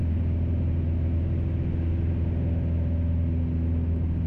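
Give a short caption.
Piper PA-28 light aircraft's piston engine and propeller droning steadily in flight.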